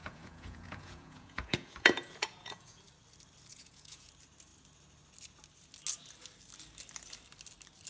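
A few sharp knocks about one and a half seconds in, then dry garlic skin crackling and rustling in quick small crisp ticks as a clove is peeled by hand.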